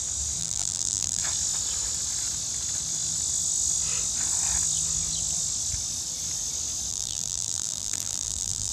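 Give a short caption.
Steady high-pitched drone of summer insects in the trees, with a few faint irregular clicks underneath.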